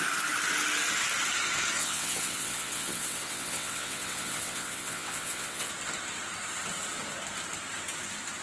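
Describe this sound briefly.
Märklin H0 model trains running on the layout's metal track, among them a model SBB Crocodile electric locomotive: a steady whirr of small electric motors with wheel noise.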